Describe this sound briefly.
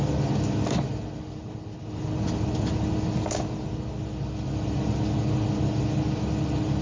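Fishing boat's engine running steadily.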